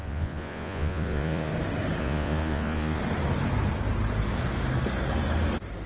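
Steady road traffic noise, a low rumble with hiss, with a sharp click just after the start. The noise drops off suddenly about five and a half seconds in.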